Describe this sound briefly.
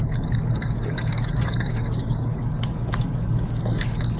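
Water spraying steadily from a garden hose nozzle onto concrete, with scattered small drips and splashes.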